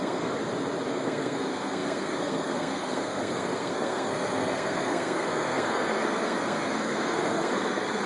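Steady rushing of running water, an even noise that does not change.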